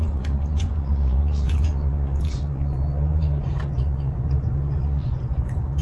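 A person chewing food close to the microphone: scattered small wet clicks and smacks of the mouth, over a steady low hum.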